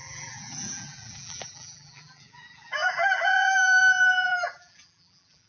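A rooster crowing once, a single long call of nearly two seconds that starts about two and a half seconds in, over a faint outdoor background.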